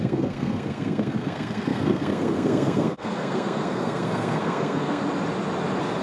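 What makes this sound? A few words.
tram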